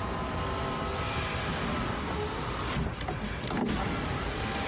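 Volkswagen Polo 3's electric window-lifter motor running, a steady whine that sags slightly as it drives the door glass. About four seconds in there is a sharp clunk as the glass reaches its stop, and the motor then runs again. The motor is working again after repair.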